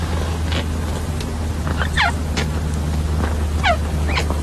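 Newborn kittens giving faint, thin squeaks, each falling steeply in pitch, a few scattered through the second half and several overlapping near the end.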